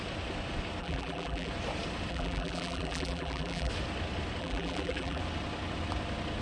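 Steady wind rumbling on the microphone across open country, with a few faint ticks.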